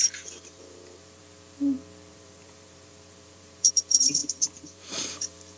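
Steady low electrical mains hum, with a quick run of light clicks about three and a half seconds in and a short breathy rush of noise just after five seconds.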